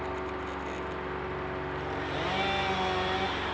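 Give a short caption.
An engine running steadily, swelling louder several times.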